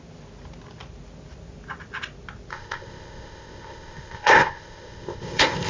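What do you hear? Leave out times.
A small cardboard earphone box handled and opened: light fingernail ticks on the cardboard.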